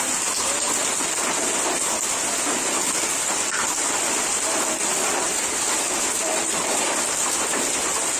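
Chicken broth simmering in an iron wok over a wood fire: a steady crackling, pattering hiss as rice flour is stirred in, with a single sharp clink of the ladle about three seconds in.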